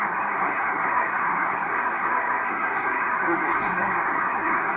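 Steady static hiss from a Drake R-4C tube receiver as it is tuned across the 20-meter band, with no station or tone coming through.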